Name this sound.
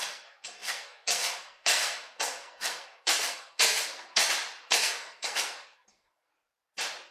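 mandoline slicer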